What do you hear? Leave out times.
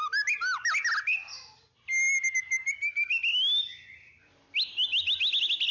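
White-rumped shama (murai batu) singing loudly.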